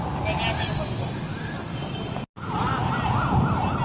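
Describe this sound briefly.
Street crowd murmur and traffic.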